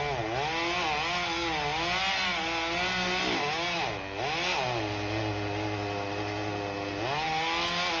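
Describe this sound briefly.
Chainsaw cutting cedar elm wood, its engine speed rising and falling again and again as it bites in and eases off.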